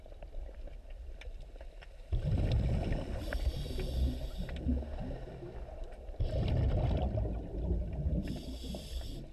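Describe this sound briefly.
Scuba regulator breathing heard underwater. Short hissing inhales alternate with longer bubbling rumbles of exhaled air, about four breaths in all.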